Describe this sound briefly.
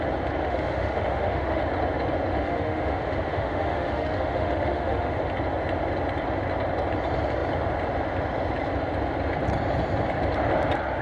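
A pair of Class 37 diesel-electric locomotives running steadily, their English Electric V12 diesel engines giving an even, unchanging sound.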